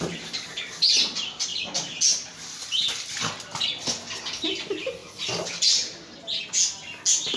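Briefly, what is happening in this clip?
A pug playing with a small plastic football on a tiled floor: irregular knocks, scuffs and scrabbling of the ball and the dog's claws, with a few sharper knocks.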